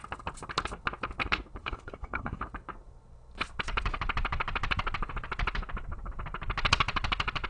Sound effects > Objects / House appliances
Comedic wobbling. Anime.